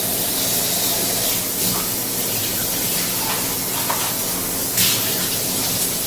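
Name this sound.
water tap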